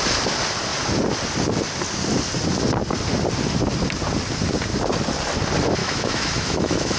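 Wind buffeting the microphone and the sea rushing and splashing along the hull of a sailboat driving to windward through choppy water, with irregular splashes from waves breaking at the bow and a single sharp tick about three and a half seconds in.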